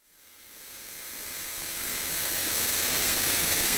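A steady hiss of static-like noise swelling smoothly from silence to loud, then cutting off abruptly.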